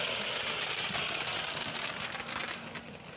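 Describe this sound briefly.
Ground fountain firework spraying sparks.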